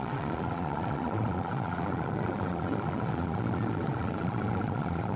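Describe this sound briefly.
Close vehicle engines and road noise of a slow-moving convoy, with a steady, fast-pulsing engine note.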